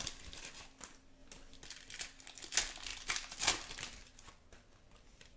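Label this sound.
card pack wrapper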